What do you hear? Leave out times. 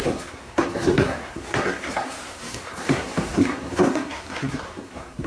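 Kittens playing in and around a cardboard cat-food box: irregular rustles, scrapes and light knocks of cardboard, with paws scuffling on a wooden floor.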